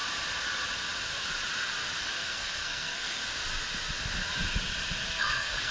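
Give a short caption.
Indoor waterpark din.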